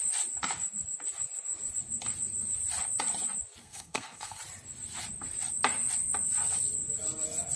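Hands kneading and rubbing crumbled chhena against a plate, with repeated soft squishing and patting strokes. Over it runs a steady high-pitched trill that breaks off briefly about three and a half seconds in and then resumes.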